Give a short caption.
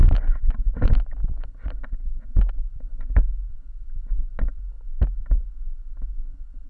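Inline skate wheels rolling over rough pavement in a continuous low rumble, with irregular knocks and rattles from the handheld camera pole.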